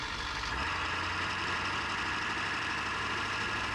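Big-block tow truck engine revved up and held at steady high revs for a burnout; the note climbs for about a second, then holds without changing pitch.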